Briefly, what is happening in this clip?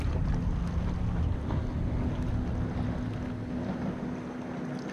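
Wind buffeting an action camera's microphone at water level while a kayak is paddled along rocks, with water sloshing against the hull and rocks.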